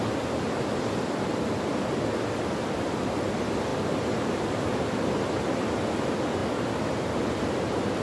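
Muddy river in spate after torrential rain, its fast floodwater rushing past the bank in a steady, even wash of noise.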